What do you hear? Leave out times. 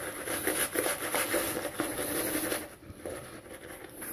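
Omega boar-bristle shaving brush swirled over lathered face and stubble.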